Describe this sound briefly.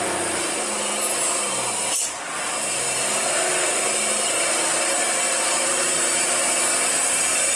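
Loaded Hino cargo truck's diesel engine running loud and rough as the truck drives past close by.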